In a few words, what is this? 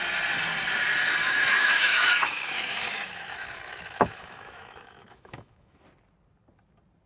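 circular saw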